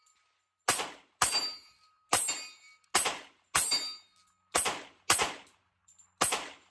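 Sig Sauer P320 XTEN Comp 10mm pistol fired nine times in a steady string, the shots about half a second to a second apart, each a sharp crack with a short ring-out.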